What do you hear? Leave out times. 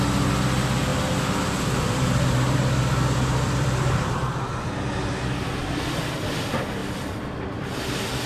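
Kubota L6060 tractor's diesel engine running steadily while its rotary broom spins, the bristles sweeping snow off pavement with a steady hiss.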